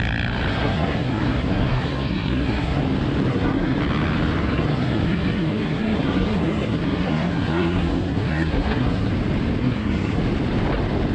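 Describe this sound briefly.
Dirt bike engine running steadily under way, with heavy wind noise on the microphone.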